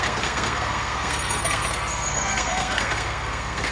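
Small engine of a miniature ride-on railway locomotive idling, a steady low hum with an even hiss over it.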